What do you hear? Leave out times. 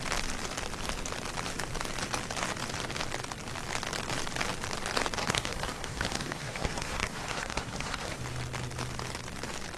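Steady rain falling, a dense patter of drops.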